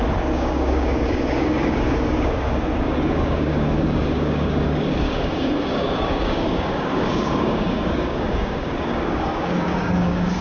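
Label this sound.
truck engine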